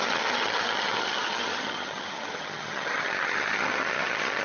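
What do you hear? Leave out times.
Road traffic passing close by.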